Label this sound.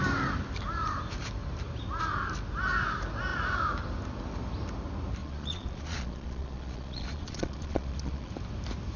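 bird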